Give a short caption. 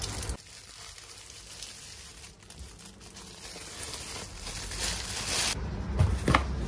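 Clear plastic bag crinkling and rustling as a small blender is pulled from it and unwrapped.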